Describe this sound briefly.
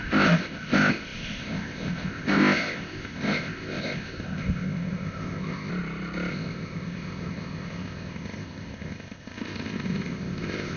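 Honda CRF250R four-stroke single-cylinder dirt bike engine running under throttle while riding.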